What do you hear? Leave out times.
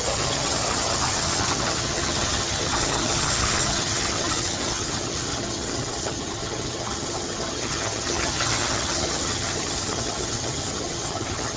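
Waste water separation screen running: a steady wash of water and machine noise as the belt screen carries off carrot debris.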